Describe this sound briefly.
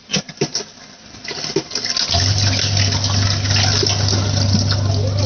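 A few scattered clicks and knocks.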